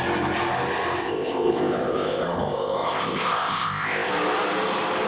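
Dirt-track Thunder Bomber stock cars' engines running at speed during a heat race. Several engine tones at different pitches overlap in a steady, loud drone that rises and falls slightly as the cars circle the oval.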